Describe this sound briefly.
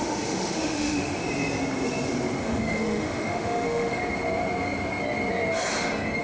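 Seibu electric commuter train slowing to a stop at a platform: its motor whine falls in pitch as it slows, with a steady high brake squeal.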